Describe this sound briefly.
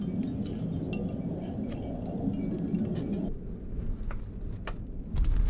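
Gusty wind with light metallic chiming and clinking throughout.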